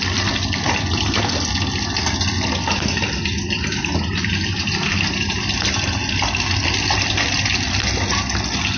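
Steady rushing noise of running water, with a few faint clicks.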